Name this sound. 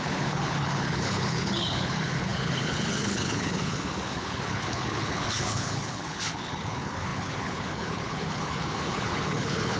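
hammer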